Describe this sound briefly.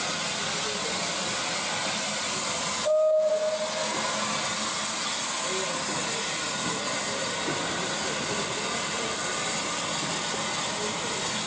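L&YR Aspinall class 27 (3F) 0-6-0 steam locomotive hissing steam as it moves off.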